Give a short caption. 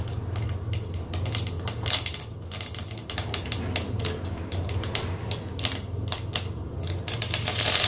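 Mustard seeds popping and crackling in hot oil in a stainless steel pot, sparse sharp clicks that grow quicker and denser.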